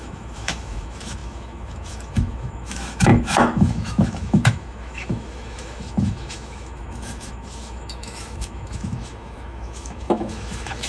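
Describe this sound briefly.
Chef's knife slicing a peeled potato on a wooden cutting board, each cut ending in a sharp knock of the blade on the board.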